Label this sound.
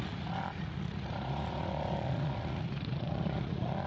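ATV engine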